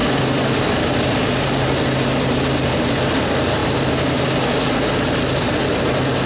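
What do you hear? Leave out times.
Diesel locomotives, a GE ES44AC leading a GP38-2, droning steadily with a low engine hum as the potash train approaches.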